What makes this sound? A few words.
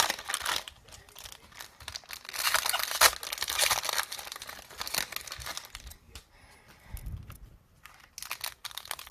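card pack wrapper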